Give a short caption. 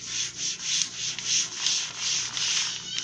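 A hand rubbing self-adhesive contact paper flat onto a glass tabletop. It makes a rapid, uneven series of rubbing strokes as the vinyl is pressed down and smoothed.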